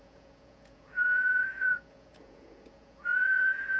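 A person whistling one steady note in short blasts into the transmitter microphone to drive the Yaesu FL-2100B linear amplifier for an output power test: one whistle about a second in, another starting near the end, over a faint steady hum.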